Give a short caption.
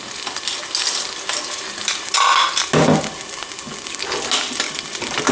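Coffee beans rattling into a hand-cranked coffee mill.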